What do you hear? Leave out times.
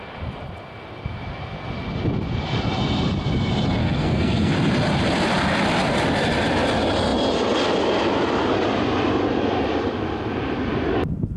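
Boeing 737-800's CFM56-7B turbofan engines at takeoff thrust during the takeoff roll and liftoff.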